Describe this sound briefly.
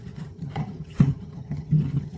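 A lemon half, pressed inside a cup, being twisted by hand on the cone of a white plastic manual citrus juicer: irregular knocks and rubbing of plastic.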